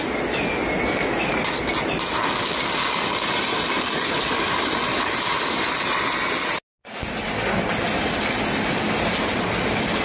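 Steady crackling hiss of stick welding on a steel post overhead. It breaks off suddenly for a moment about six and a half seconds in, then carries on.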